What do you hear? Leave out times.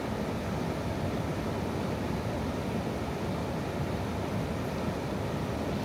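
Mountain creek rushing over rocks in a shallow riffle.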